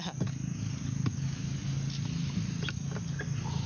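Street ambience: a motor vehicle running, with indistinct voices and a few faint ticks.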